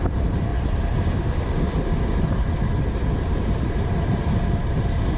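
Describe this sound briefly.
Steady wind rumble on a handlebar-level action camera's microphone from a road bike moving at speed, with road noise.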